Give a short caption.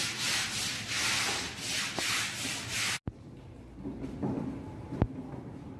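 Stiff long-handled floor brush scrubbing a wet tiled floor in quick, even back-and-forth strokes.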